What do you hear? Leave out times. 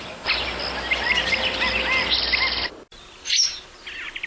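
Several songbirds singing and calling: quick down-slurred whistles and rapid trills over a faint hiss.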